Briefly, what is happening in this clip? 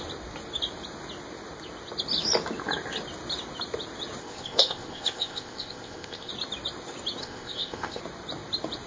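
Baby chicks peeping in a brooder.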